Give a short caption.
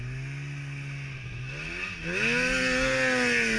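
Snowmobile's two-stroke engine, heard from the riding sled.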